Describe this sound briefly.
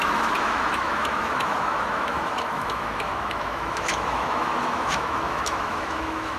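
A steady rushing background noise.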